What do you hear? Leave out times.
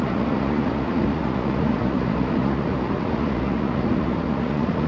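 Steady road and engine noise inside a moving car's cabin, with a low, even engine hum under the tyre rumble.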